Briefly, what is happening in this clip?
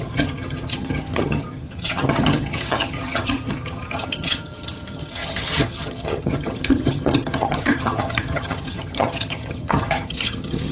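Close-miked eating of a large choux cream puff coated in melted Nutella chocolate: bites into the crisp pastry shell and chewing of the custard-filled pastry, heard as irregular crackles and mouth clicks, with a few louder crunches.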